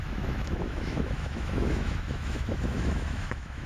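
Wind buffeting the built-in microphone of a handheld Toshiba Camileo Clip camcorder, a low, unsteady rumble, with one sharp click about three and a half seconds in.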